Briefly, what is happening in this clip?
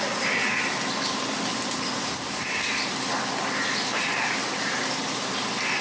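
Heavy rain falling steadily.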